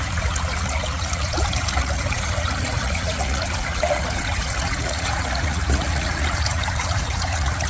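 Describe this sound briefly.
Sembusek pastries deep-frying in hot oil, a steady sizzle with fine crackling.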